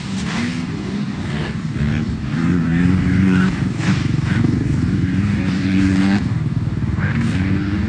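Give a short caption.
Small motocross dirt bike engines revving up and down, repeatedly rising and falling in pitch through the gears as the bikes ride the track.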